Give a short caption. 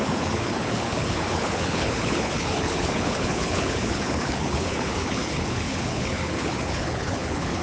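Shallow stream rushing and splashing over rocks, a steady, full noise of white water.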